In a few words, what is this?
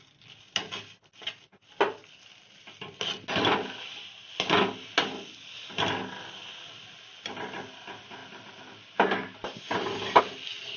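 spatula stirring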